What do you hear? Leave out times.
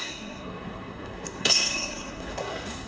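Ice cubes dropping one batch at a time into a tall empty glass water bottle.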